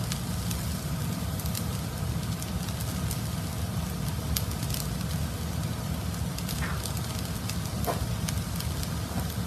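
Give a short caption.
Fried rice with vegetables and chicken pieces sizzling faintly in a non-stick frying pan over a gas burner, with fine crackling over a steady low rush.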